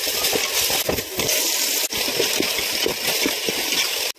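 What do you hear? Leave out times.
Sliced onions frying in hot oil, sizzling, while a spoon stirs and scrapes them in the pot with quick clicks.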